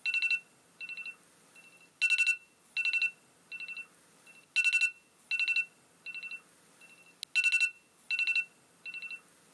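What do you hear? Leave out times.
Smartphone alarm beeping in groups of quick high beeps, each group softer than the last.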